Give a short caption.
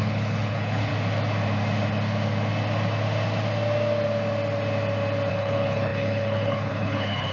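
John Deere 8800i forage harvester running steadily while chopping grass, with the tractor hauling the trailer alongside.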